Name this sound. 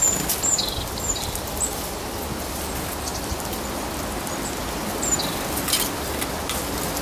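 bird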